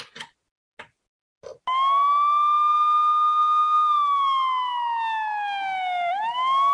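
A siren wail starts about one and a half seconds in, after a few faint ticks. One tone holds steady, slides slowly down, then swings quickly back up near the end.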